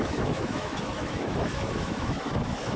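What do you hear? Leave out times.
Diesel engines of a Volvo tracked excavator and a crawler dozer running steadily at work.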